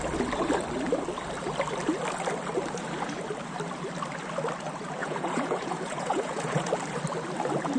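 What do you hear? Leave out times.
A river in spate flowing steadily around a wading angler: a constant wash of moving water with small irregular splashes.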